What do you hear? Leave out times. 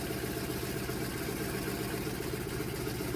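A WW2 Sherman tank's engine running at a steady idle, a rapid, even beat of exhaust pulses that never changes in level.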